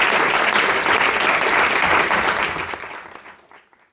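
Audience applauding, a dense patter of many hands clapping that fades away to silence about four seconds in.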